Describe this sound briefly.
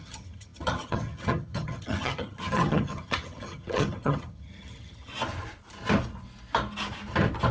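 Knocks and scraping of a gearbox casing being shifted by hand against the engine and surrounding metal while it is lined up onto the clutch spline.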